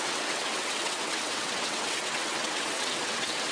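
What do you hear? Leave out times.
Heavy thunderstorm rain pouring down steadily: an even, unbroken hiss of rain on the ground and surfaces.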